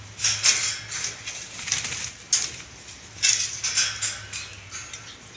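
Purple swamphen bathing in a shallow basin of water, splashing and shaking itself in short bursts, several in a row about a second apart.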